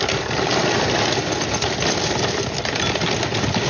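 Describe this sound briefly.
Plastic cereal-bag liner crinkling as it is handled and tipped.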